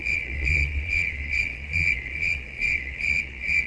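Cricket chirping faintly at an even pace, about two chirps a second, the stock cue for an awkward silence.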